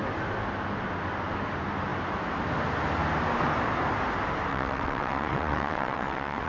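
City street traffic noise: a steady hiss and low rumble of passing cars, swelling slightly around the middle.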